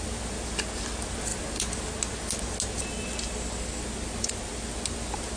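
LEGO Technic plastic parts being handled and pressed together by hand: a scatter of light, sharp plastic clicks and taps as beams are pushed onto pins. The loudest click comes a little after halfway.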